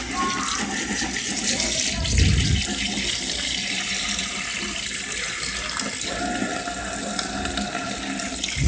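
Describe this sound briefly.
Kitchen tap running, its spray splashing onto a plastic tray held in a stainless steel sink as the tray is rinsed, with a couple of brief low bumps.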